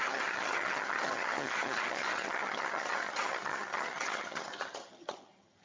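Audience applauding, a dense patter of many hands clapping that dies away about four and a half seconds in, with one last single clap.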